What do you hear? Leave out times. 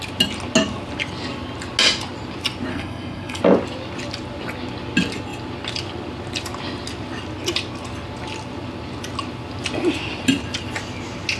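Eating sounds: chewing, with scattered small clicks and taps of cutlery on dishes.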